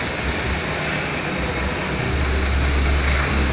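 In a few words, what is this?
vehicle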